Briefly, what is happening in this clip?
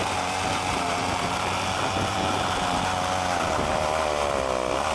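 Petrol chainsaw running and cutting through a tree trunk, its engine pitch rising and falling as the chain bites.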